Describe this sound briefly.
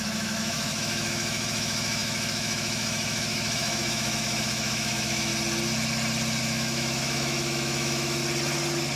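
Lifted 4x4 truck's engine running under load as it crawls up a rock ledge.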